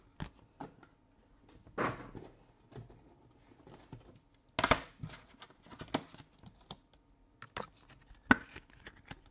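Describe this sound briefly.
Panini Select soccer trading cards and their plastic sleeves being handled: scattered light clicks and taps with brief crinkling, sliding rustles.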